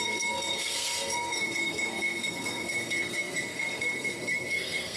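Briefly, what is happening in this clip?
Diesel switcher locomotive and wooden passenger coaches rolling slowly past.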